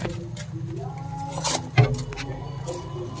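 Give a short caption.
White pet rats scurrying and rustling over newspaper lining their glass tank: a run of small scratchy pattering and crinkling.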